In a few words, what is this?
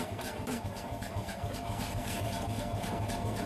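power hammer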